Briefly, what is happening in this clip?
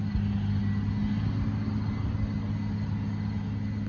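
Combine harvester running while harvesting corn.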